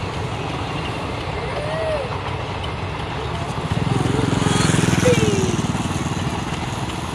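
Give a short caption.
Train running past in the distance with a steady low rumble.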